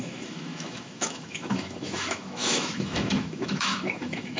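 Close-miked mouth sounds of a person eating deshelled seafood in butter sauce: soft wet chewing with scattered smacks and clicks, a few louder ones about a second in, near the middle and near the end.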